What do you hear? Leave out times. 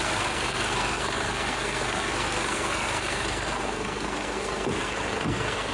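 Heavy truck's engine and road noise heard steadily from inside the cab while driving.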